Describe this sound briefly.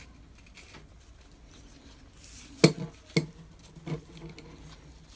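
Small metallic clicks and knocks as the steel parts of an E.R. Varney A956 Yankee-style ratchet screwdriver are handled and fitted together by hand.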